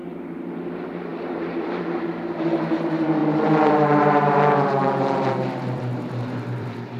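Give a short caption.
Four Extra 300-family aerobatic planes flying overhead in formation.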